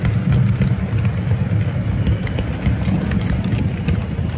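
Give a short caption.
HO-scale model diesel locomotives and freight cars rolling past on the layout track: a steady low rumble with scattered light clicks.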